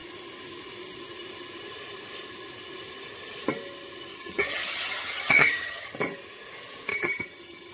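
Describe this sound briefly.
Potato sticks frying in hot oil in a metal kadai.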